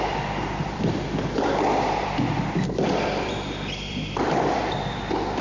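A squash rally: the ball struck by rackets and hitting the court walls in sharp thumps about once a second, with short high squeaks of court shoes on the wooden floor between hits. A steady low hum runs underneath.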